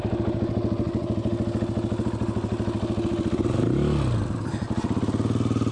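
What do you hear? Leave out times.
KTM 500 EXC-F single-cylinder four-stroke dirt bike engine revving up and down repeatedly as the bike is crawled up a steep climb on the clutch.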